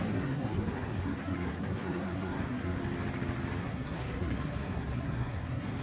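Steady low engine drone, several steady humming tones over a rumble of noise, with no break.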